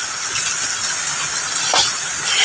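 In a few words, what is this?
motorbike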